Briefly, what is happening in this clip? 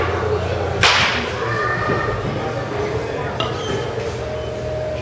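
Baseball bat striking balls in batting practice.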